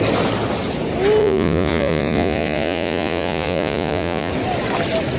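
Small waves washing up the shore and swirling around bare feet at the water's edge, a steady rush of surf.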